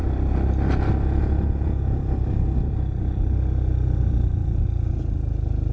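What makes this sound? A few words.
ATV engine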